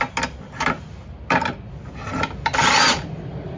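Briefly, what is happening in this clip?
Power drill boring an 18-inch installer's bit deep into a wooden board through a doweling jig.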